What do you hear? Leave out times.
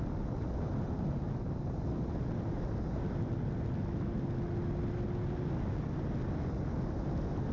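Racing motorcycle engine running hard at high revs under a heavy rush of wind on the onboard microphone.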